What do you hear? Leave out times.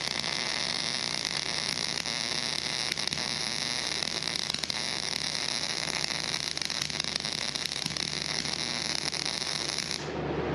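Miller CP300 300-amp MIG welder's arc crackling steadily while laying a bead on mid-thickness steel plate.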